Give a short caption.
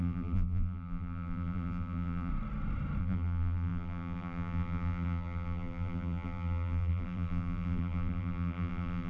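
Motorcycle riding downhill at road speed, the engine note rising and falling with the throttle through the bends, over a heavy low rumble of wind on the microphone.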